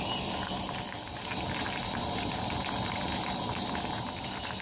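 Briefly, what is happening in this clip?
A pan of bamboo-shoot soup boiling, the broth bubbling steadily with many small pops and clicks.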